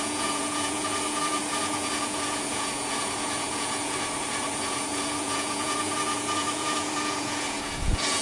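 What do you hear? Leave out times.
Food processor motor chopping a falafel mixture of ground chickpeas, running steadily.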